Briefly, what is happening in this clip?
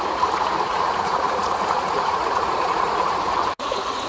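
Muddy flash-flood runoff after heavy rain, rushing and cascading over rocks in a wadi channel: a steady, unbroken rush of water.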